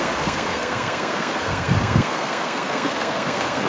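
Steady rushing outdoor background noise, with a brief low rumble about two seconds in.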